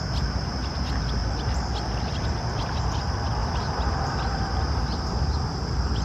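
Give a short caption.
Steady high-pitched chorus of insects at the lakeshore, a constant even trill, over a low rumble of wind.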